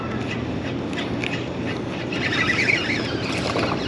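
Steady rush of a shallow mountain river flowing over rocks, with a brief louder, higher-pitched noise about two and a half seconds in.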